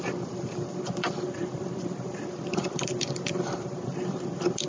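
Ohuhu marker tip rubbing and dabbing on colouring-book paper, with a few sharp ticks about a second in, several around three seconds, and a couple near the end, over a low steady hum.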